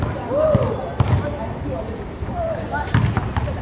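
A volleyball being struck by players' hands and forearms, a few sharp slaps spaced irregularly, with short shouted calls between the hits.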